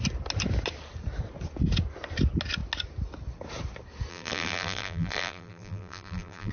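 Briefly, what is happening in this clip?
Steel horseshoe being fitted against a horse's trimmed hind hoof: scattered light metallic clicks and short scrapes.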